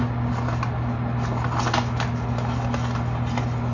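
Coral cardstock handled by hand and a die-cut piece worked free of it, with a few faint paper clicks and rustles over a low steady hum.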